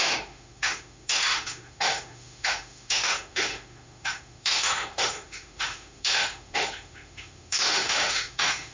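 Irregular sharp metallic clanks and knocks, roughly two a second, each with a short ring, of hand tools working on garage door hardware.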